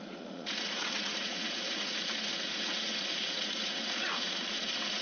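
Bacon strips frying in a pan on a small electric hot plate: a steady sizzle with scattered faint crackles, stepping up in level about half a second in.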